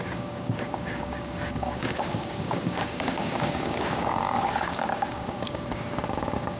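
Two-week-old Boxer puppy making small grunts and snuffles, with light ticks as it moves. There is a short louder grunt about four seconds in and a rapid, purr-like rattling grunt near the end.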